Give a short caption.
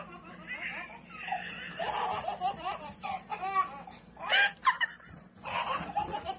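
Toddler laughing hard in repeated bursts.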